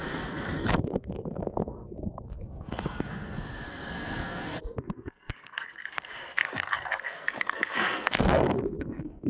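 Ocean water rushing and splashing right at the microphone while riding and paddling in breaking surf, with wind buffeting the mic. It eases off around the middle into scattered splashes, then a loud, heavy churning rush sets in about eight seconds in as whitewater washes over.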